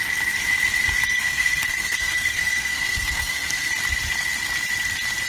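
Fish frying in oil in a pan over a wood fire, sizzling steadily, with a thin steady high tone alongside.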